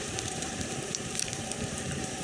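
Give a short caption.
Wood campfire burning: a steady hiss of flames with irregular crackles and sharp pops from the logs, a few louder pops standing out.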